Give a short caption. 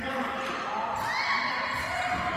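Badminton rally: several sharp racket strikes on the shuttlecock and shoes squeaking on the court floor, with people's voices in the hall.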